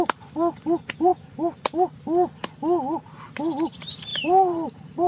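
A man's voice making quick repeated hooting 'ooh' sounds through pursed lips, each note rising and falling, about three a second. A few sharp clicks and a short high chirp about three and a half seconds in.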